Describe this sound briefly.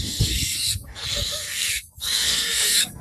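Freshly caught rabbit screaming in distress.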